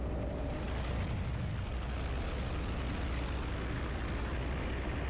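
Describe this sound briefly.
Helicopter in flight, heard from inside its open-door cabin: steady rotor and engine noise with a low hum and a rushing hiss of air.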